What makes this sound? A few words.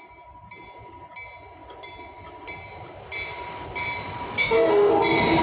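passenger train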